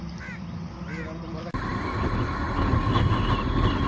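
Two short bird calls over a low background, then from a sudden cut just under two seconds in, the steady wind and road noise of a moving motorcycle, with a faint steady whine.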